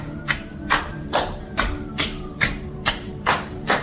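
Open hands slapping the outsides of the thighs in a steady rhythm, about two slaps a second, as a self-massage along the legs.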